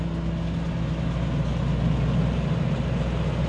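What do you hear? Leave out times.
Tracked rice combine harvester running steadily at working speed while it cuts and threshes standing rice: a continuous diesel engine drone mixed with the rushing of the reel and threshing machinery.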